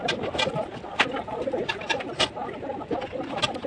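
A bricklayer's trowel and bricks knocking and scraping on fresh mortar: a scatter of sharp taps, the loudest about a second and two and a half seconds in, over a steady low background sound.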